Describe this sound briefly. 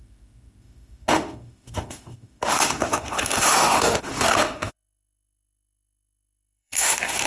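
Hands opening small toy packaging: a few sharp crinkles.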